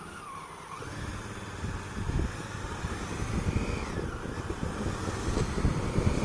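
Honda Africa Twin CRF1000L's parallel-twin engine pulling away while filtering between cars. From about a second in, wind buffeting on the microphone rises with it and grows steadily louder.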